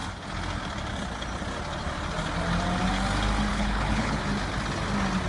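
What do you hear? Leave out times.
Iveco heavy water tanker truck's diesel engine running as it drives slowly up and passes close, growing louder as it nears.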